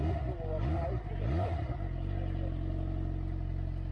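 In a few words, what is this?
motor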